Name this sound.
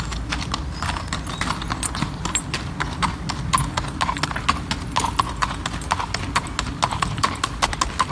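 horse hooves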